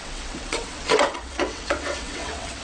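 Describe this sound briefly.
Irregular taps, knocks and rubbing from hands handling a toddler's wooden-slatted walker wagon and a board book.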